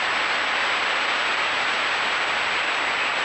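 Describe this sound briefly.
Steady hiss from a trail camera's microphone, with a thin, high, steady tone above it and no distinct animal sounds.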